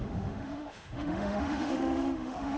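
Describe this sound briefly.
Rally car engine revving hard and changing gear as it passes, with tyre noise.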